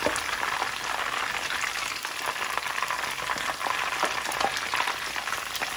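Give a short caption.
Chicken pieces frying in a pan of hot oil: a steady sizzle with a constant fine crackle throughout.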